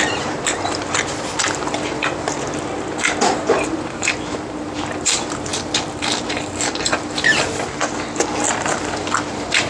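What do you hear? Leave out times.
Close-up crunching and chewing of crispy chicharon bulaklak (deep-fried pork mesentery).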